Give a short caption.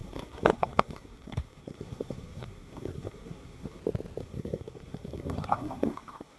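Muffled water movement heard through a microphone held underwater in a river: a low rumbling with many sharp knocks and clicks as a hooked smallmouth bass struggles.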